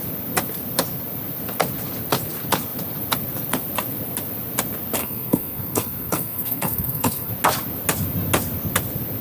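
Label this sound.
machete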